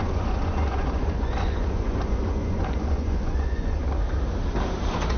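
Intamin inverted roller coaster train running at speed along its steel track: a loud, steady rumble of the wheels with occasional rattles, mixed with the rush of wind over the onboard microphone.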